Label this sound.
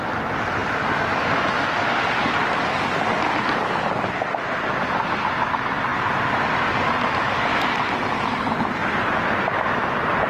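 traffic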